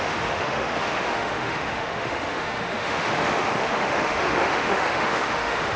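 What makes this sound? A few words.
surf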